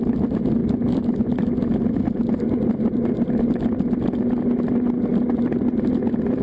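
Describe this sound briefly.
Zero FX electric motorcycle on the move: steady wind and road noise, with a low hum that drifts slightly in pitch.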